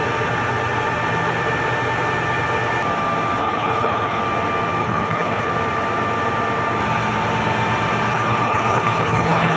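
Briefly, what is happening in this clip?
Colchester Mascot 1600 gap bed lathe running with no load, its spindle and chuck turning. The headstock gears give a steady whine of several tones.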